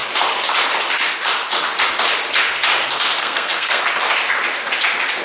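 Small audience applauding, a steady patter of many separate hand claps.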